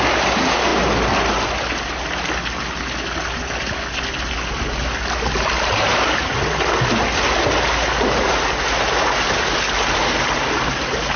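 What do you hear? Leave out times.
Pool water splashing and trickling around a swimming polar bear.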